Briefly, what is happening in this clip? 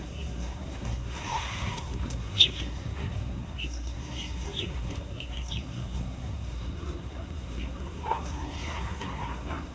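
Backyard poultry calling.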